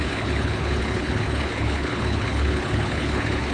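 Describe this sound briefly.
KiHa 75 diesel railcar engine idling with a steady low hum.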